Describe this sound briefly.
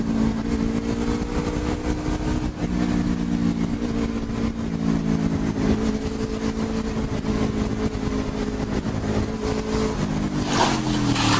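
Motorcycle engine running steadily at cruising speed.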